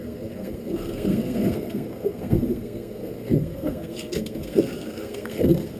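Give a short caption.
Water slapping and lapping against the hull of an anchored fishing boat. It makes a low, uneven rumble with frequent short knocks.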